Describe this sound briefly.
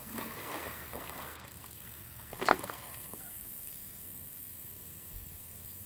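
Water sloshing and splashing as a person wades through a shallow pond and back out, with a few sharp knocks along the way.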